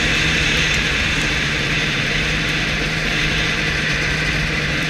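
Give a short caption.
Arctic Cat snowmobile running steadily while under way.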